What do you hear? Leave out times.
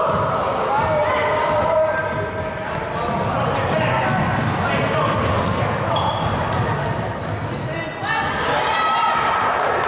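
A basketball bouncing on a hardwood gym floor, with spectators and players shouting and calling out on and off throughout, echoing in a large gymnasium.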